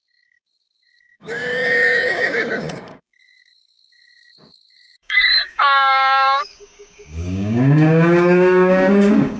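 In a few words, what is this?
farm animals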